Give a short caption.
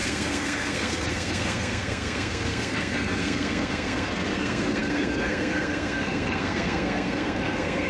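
Amtrak Downeaster passenger train running away out of sight, a steady rumble of wheels on the rails with clickety-clack.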